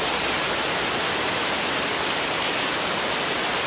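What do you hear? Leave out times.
Heavy rain pouring steadily onto paved ground: a dense, even hiss with no breaks.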